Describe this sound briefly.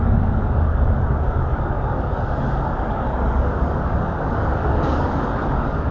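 City street traffic at an intersection.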